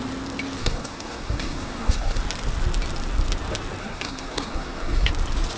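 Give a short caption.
Millet pancakes sizzling on a hot flat griddle, with frequent short clicks and scrapes of a metal spatula against the griddle. Occasional brief low rumbles come and go.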